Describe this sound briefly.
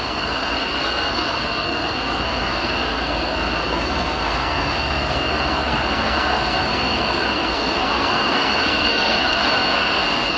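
Fighter jet engines of a taxiing F-35 Lightning II and an F-15 Eagle.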